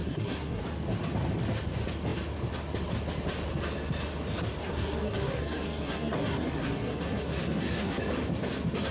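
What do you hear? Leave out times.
LHB passenger coaches running at speed, a steady rumble with the clickety-clack of wheels over rail joints.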